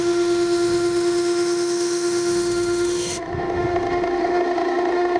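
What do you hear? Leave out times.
Makita 9820 electric water-stone sharpener running with a steady motor hum while a steel plane iron in a jig is ground against its coarse 120-grit wheel, giving a continuous grinding hiss: rough grinding the bevel back toward 25 degrees.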